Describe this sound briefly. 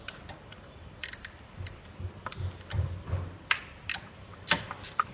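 Irregular sharp clicks and light knocks of hand tools and parts being handled in a car's engine bay.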